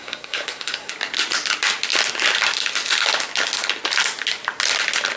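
Plastic packaging of a new laptop hard drive crinkling and crackling as it is opened by hand: a dense, irregular run of sharp rustles.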